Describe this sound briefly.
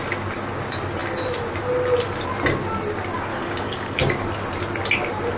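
Beef kababs shallow-frying in oil in a frying pan: a steady low sizzle with scattered sharp pops and crackles of spattering oil, a few of them louder.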